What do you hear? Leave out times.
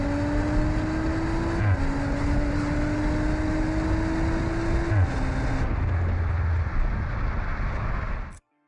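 Exhaust of an Audi RS5's twin-turbo V6 under hard acceleration, the pitch climbing through each gear and dropping sharply at four quick upshifts. Wind rushes over the microphone as the speed builds, and both settle after the last shift.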